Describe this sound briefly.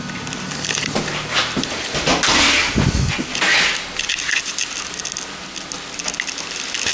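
Clicks, knocks and rubbing of a door being handled and pushed open close to the microphone.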